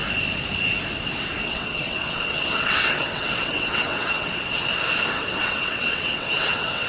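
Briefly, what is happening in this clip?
F-16 fighter's jet engine running at taxi power.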